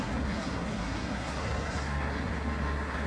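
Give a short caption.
Road traffic crossing a railway level crossing: cars and a coach bus drive over the tracks, their engines and tyres making a steady rumble.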